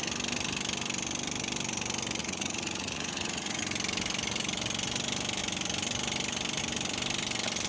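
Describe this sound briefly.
Small inboard engine of a wooden outrigger fishing boat running steadily under way, with an even steady hiss over it.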